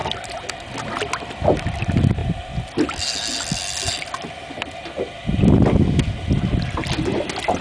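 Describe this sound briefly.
Water lapping and sloshing against the side of a small boat, with low buffeting bumps and a steady hum underneath.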